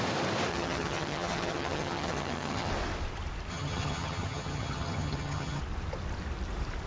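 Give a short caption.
Waterfall water falling and splashing in a steady rushing hiss.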